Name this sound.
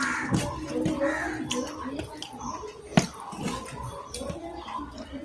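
hand mixing food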